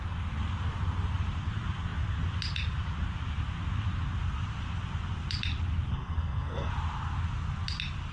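Dog-training clicker sounding four times, about every three seconds. Each is a sharp double click as it is pressed and released, marking the dog's offered attention to the handler. A steady low rumble runs underneath.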